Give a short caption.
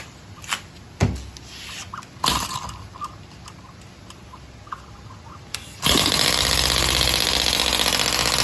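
Miniature Knucklehead V-twin model engine: a few sharp clicks as it is handled.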